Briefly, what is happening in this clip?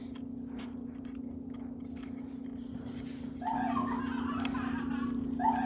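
A steady low hum with scattered faint ticks.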